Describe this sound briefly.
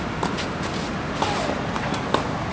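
Tennis ball hit by a racket on a clay court.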